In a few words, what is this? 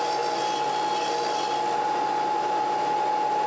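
disc sander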